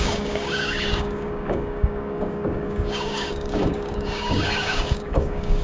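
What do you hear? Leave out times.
Spinning reel worked in about four short whirring bursts as a hooked fish is played on a hard-bent rod, over a steady low hum.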